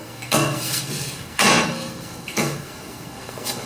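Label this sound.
tester handling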